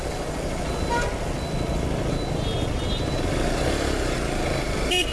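Hero XPulse 200 4V motorcycle's single-cylinder engine running steadily on the move, mixed with wind rushing over the helmet-mounted microphone. A brief higher-pitched tone sounds near the end.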